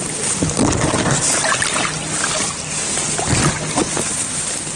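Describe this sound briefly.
Water splashing and sloshing in the shallows as a landing net is worked to release a large barbel, with irregular sharp splashes.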